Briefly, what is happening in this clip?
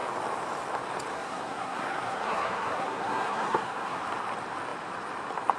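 A car passing on the nearby road.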